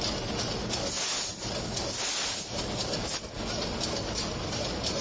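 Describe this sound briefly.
A running MAN B&W ME two-stroke marine main engine heard close up at the cylinder tops.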